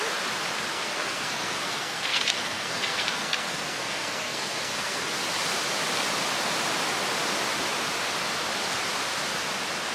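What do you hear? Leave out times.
Surf breaking on the shore.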